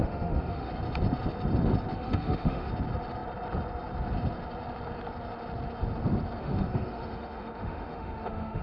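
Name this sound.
vehicle motor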